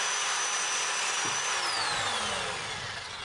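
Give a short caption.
A power cutting tool cutting through a kiosk anchor bolt.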